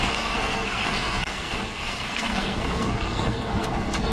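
Bicycle riding along a dirt track: a steady rush of wind and tyre noise with scattered small clicks and rattles.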